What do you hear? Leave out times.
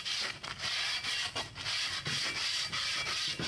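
Sandpaper rubbed by hand over a pitted steel drum-brake backing plate, scuffing it so primer will bite.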